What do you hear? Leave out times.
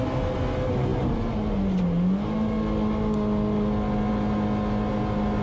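Honda K24 four-cylinder engine in a Toyota MR2 at race pace, heard from inside the cabin, its revs climbing and falling through gear changes and braking.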